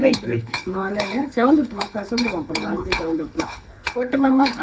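A metal ladle stirring and scraping in a non-stick kadai, clinking against the pan, as dry red chillies and fenugreek seeds fry in oil with a light sizzle.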